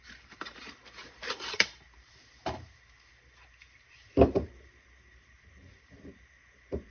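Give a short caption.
Cardboard box rustling as it is opened and a plug-in AC adapter is taken out.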